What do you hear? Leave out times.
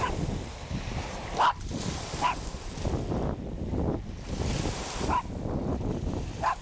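Small lake waves washing up on a pebbly shore, with a small dog barking sharply again and again at the breaking waves.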